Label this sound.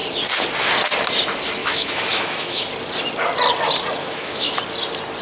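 birds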